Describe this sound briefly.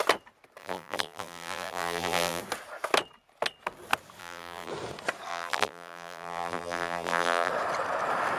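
Skateboarding on a ramp: wheels rolling, boards popping, flipping and landing with sharp clacks and smacks, in several short cuts.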